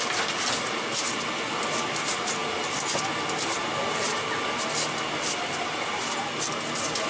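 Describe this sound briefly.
Cardboard being handled and cut by hand on a concrete floor: scattered scrapes, rustles and clicks.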